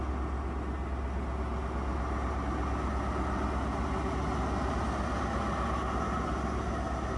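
Class 43 HST power car's diesel engine running steadily and loud, a deep hum under a wash of engine noise.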